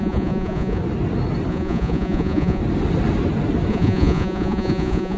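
New York City subway car in motion, heard from inside the car: steady, heavy running noise, with a few faint, brief high squeaks.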